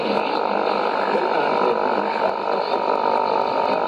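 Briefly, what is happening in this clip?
Shortwave AM receiver tuned to 13585 kHz putting out steady static and hum, with no programme audible after the station's sign-off.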